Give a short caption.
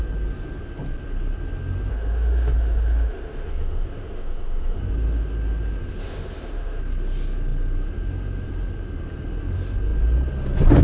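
Lada Niva Bronto heard from inside the cabin crawling over a rough off-road track: an uneven low rumble of engine and drivetrain with the body jolting.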